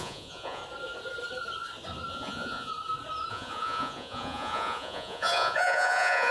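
Black rooster crowing loudly about five and a half seconds in, one crow of about a second and a half. Before it a fainter, long drawn-out crow holds a thin, slowly falling note for several seconds.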